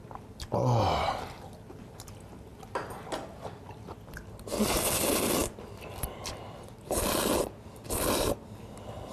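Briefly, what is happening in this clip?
Close-miked chewing of buckwheat makguksu noodles and grilled galbi.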